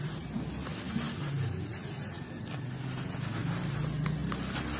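Hands squeezing and crumbling wet, gritty sand in water in a plastic tub: wet squelching and grainy crumbling over a steady low rumble, with a few small sharp ticks.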